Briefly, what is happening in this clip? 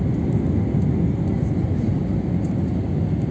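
Steady low rumble inside a jet airliner's cabin as the plane rolls along the runway after landing, with engine and wheel noise blended into one even roar.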